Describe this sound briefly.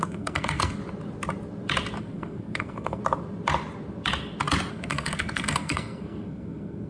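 Typing on a NuPhy Air75 low-profile mechanical keyboard with PBT keycaps.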